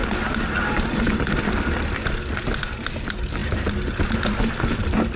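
Mountain bike rattling down a rocky technical trail: tyres rolling over rock and dirt, with many irregular sharp clacks and knocks from the bike, under a steady low rumble of wind on the camera microphone.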